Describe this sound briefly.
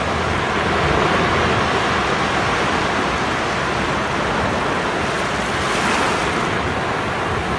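Sea surf breaking and washing up a sandy beach.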